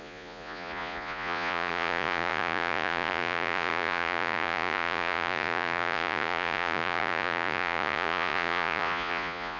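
Lecture-hall audience applauding, building up over the first couple of seconds and fading out near the end.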